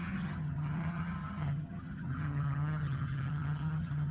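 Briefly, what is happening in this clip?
Citroën AX race car's small four-cylinder engine revving up and falling back again and again as it drifts through the bends, with tyres squealing and skidding in long stretches.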